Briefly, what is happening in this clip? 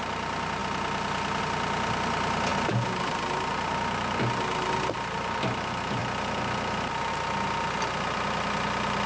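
Ford backhoe engine running steadily while its bucket works fallen logs, with a handful of sharp knocks scattered through as the bucket strikes the logs and the old, rotten wood breaks apart.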